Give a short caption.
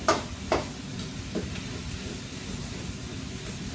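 Food sizzling in woks on a gas range under a steady low noise.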